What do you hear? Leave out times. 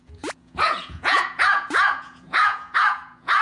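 Small white spitz-type dog barking at a budgerigar on the floor.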